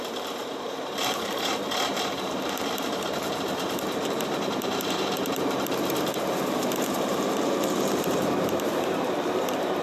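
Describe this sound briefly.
Steady running noise of a city bus heard from inside the cabin, with a continuous rattle of the body and windows.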